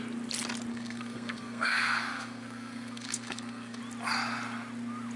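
Kayak paddle strokes in the water from a Sea Eagle 370 inflatable kayak paddled one-handed: three splashing swishes about two seconds apart, the middle one loudest, over a steady low hum.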